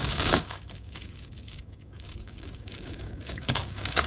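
Costume jewellery being handled: a short rustle as the pile is disturbed, then a few sharp clicks of faux pearl beads and metal chain knocking together near the end.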